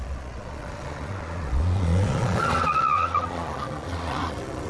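Supercharged 3.8-litre V6 of a 2003 Buick Regal, breathing through a Borla Pro XS muffler, accelerating away. The engine note climbs in pitch from about one and a half seconds in and is loudest just past the middle, with a brief high squeal at the peak, then settles back to a steady drone as the car pulls off.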